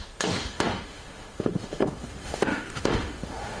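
A series of sharp knocks, about seven at uneven spacing, as a short wooden spacer board is tapped into place between the two steel-pipe chords of a welded truss.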